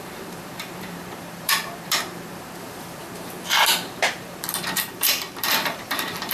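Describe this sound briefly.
Lock picks and a tension tool clicking and scraping in the keyway of a brass Bricard Médial radial pin cylinder.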